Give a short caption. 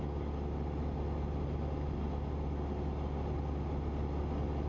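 Cessna 172's piston engine and propeller running at steady power in flight: a constant low drone with no change in pitch or level.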